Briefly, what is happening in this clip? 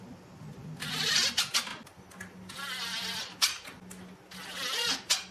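Cordless drill-driver driving drywall screws through a poplar strip into plywood, in four short bursts with sharp clicks among them.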